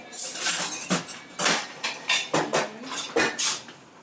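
Metal cocktail shaker tins and glassware knocking and clinking as a drink is built and the shaker is readied, a series of irregular sharp clinks.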